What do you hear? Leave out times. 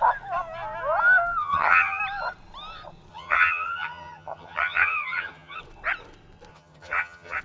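Canine yelping and howling: an almost unbroken run of high, wavering cries.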